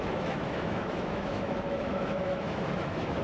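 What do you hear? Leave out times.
Container freight train's flat wagons rolling past: a steady rumble of steel wheels on rail with rapid clickety-clack over the rail joints.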